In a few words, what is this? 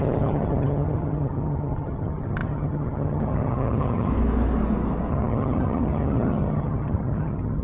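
vehicle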